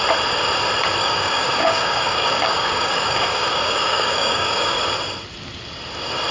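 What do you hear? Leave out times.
Meat sizzling in a hot pan: a steady frying hiss with a few light clicks as tongs turn the pieces.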